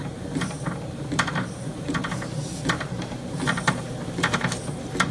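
Irregular mechanical clicking and ticking, some in quick clusters, from the Presto tape attachment mounted on a 1929 RCA transcription turntable, over a steady low hum.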